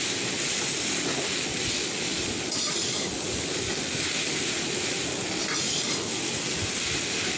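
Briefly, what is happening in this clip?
Mashed boiled potato with masala frying in oil in a kadhai, sizzling steadily while a slotted metal spatula stirs it, with a few scrapes of the spatula against the pan.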